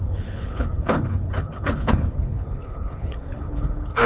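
A few metal clanks and knocks, then near the end the military 6x6 truck's horn sounds in one short, loud toot, a sign that the truck has electrical power.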